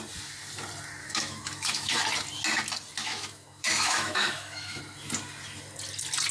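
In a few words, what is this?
sizzling pan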